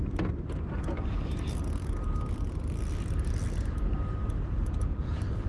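Steady low rumble on a small open boat, with one sharp click about half a second in.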